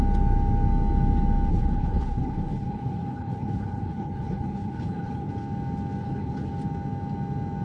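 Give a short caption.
A steady, high-pitched hum holding one tone over a low rumble.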